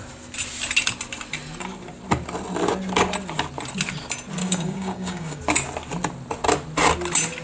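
Utility knife blade scraping and slicing through packing tape on a cardboard box, with irregular sharp clicks and crackles as the cardboard is handled.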